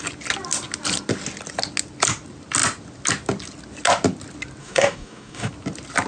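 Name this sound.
slime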